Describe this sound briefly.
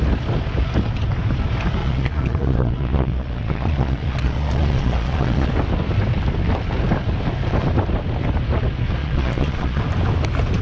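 Wind buffeting the microphone over the steady low rumble of an open jeep driving along a dirt road, with many small knocks and rattles from the bumpy ride.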